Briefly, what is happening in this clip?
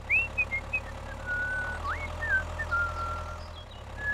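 A steady engine-like drone with a low hum. Over it come a string of short, high chirps and quick rising glides.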